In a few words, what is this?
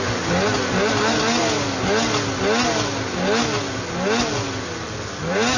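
snowmobile engine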